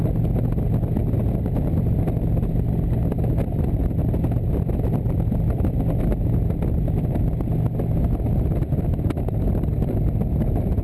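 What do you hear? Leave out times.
Indian V-twin motorcycle engine running at road speed under dense wind and road noise. The engine note steps up and down in pitch a few times.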